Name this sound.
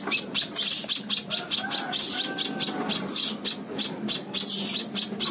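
munia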